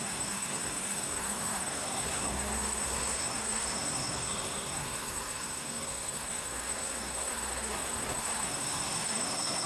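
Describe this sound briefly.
Xaircraft X650 quadcopter in flight: its motors and propellers hum with a steady high whine, the pitch wavering as the motors speed up and slow down.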